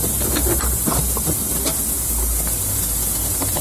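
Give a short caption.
A screwdriver clicking and tapping against the steel body of a small three-jaw chuck: a few faint, scattered clicks.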